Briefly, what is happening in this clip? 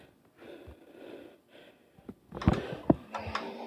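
A boy breathing hard close to the microphone in three gusts, winded from dancing, with a few light clicks.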